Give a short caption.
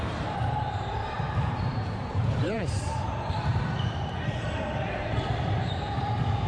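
Basketball bouncing on a hardwood gym court amid players' and spectators' voices, all echoing in a large hall.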